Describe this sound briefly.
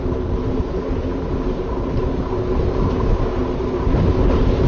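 Wind rumbling on the microphone of a handlebar-mounted action camera while riding a bicycle, mixed with rolling road noise and a faint steady hum.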